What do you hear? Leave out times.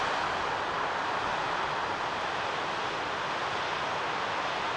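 Steady rush of water from a mountain waterfall: an even, unbroken noise with no distinct splashes.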